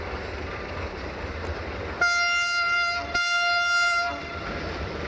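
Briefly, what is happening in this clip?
Romanian Class 060-DA (LDE2100) diesel-electric locomotive sounding its horn.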